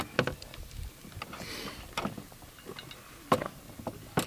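Knife chopping vegetables on a cutting board: irregular sharp taps, with a few louder knocks near the end.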